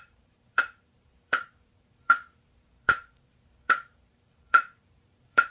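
Table tennis ball bounced on a bare Butterfly Harimoto carbon blade with no rubbers on it, a little harder than a gentle test: eight sharp knocks at an even pace, a little under a second apart. The blade is being bounce-tested so its pitch can be heard and compared.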